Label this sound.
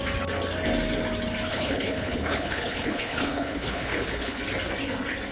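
tap water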